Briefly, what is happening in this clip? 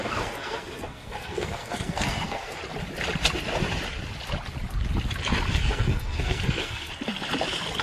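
A hooked snook thrashing and splashing at the water's surface as it is reeled in, under wind rumbling on the microphone.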